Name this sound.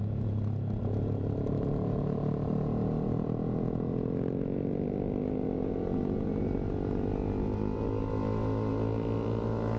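motorcycle engine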